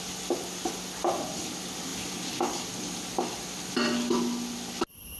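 Sliced onions sizzling as they fry in oil in a biryani pot, stirred with a wooden spatula that knocks against the pot about six times. The sizzle cuts off abruptly near the end.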